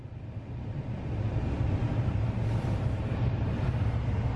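Car engine running at idle, heard from inside the cabin: a steady low rumble with a noisy hiss above it that grows louder about a second in.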